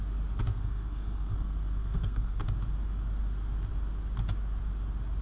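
Computer mouse clicking a few scattered single times over a steady low hum.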